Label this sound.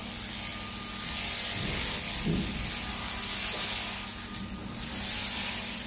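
air hiss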